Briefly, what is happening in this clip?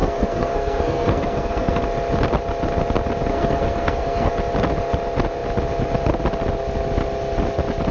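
Motorcycle engine running at a steady speed with heavy wind buffeting on the camera microphone.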